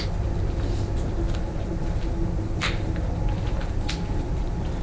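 A few scattered sharp clicks and knocks, the loudest about three seconds in, over a steady low rumble.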